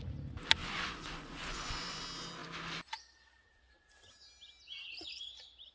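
Outdoor lakeside ambience: a steady rushing noise with one sharp click about half a second in. It cuts to a quieter stretch about two and a half seconds in, where small birds chirp near the end.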